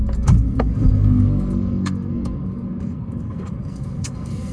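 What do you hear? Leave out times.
Suzuki car engine running while stationary, heard from inside the cabin.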